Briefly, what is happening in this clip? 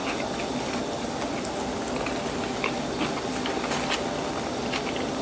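Two people chewing mouthfuls of a crispy chicken sandwich: faint, scattered soft mouth clicks over a low steady hiss.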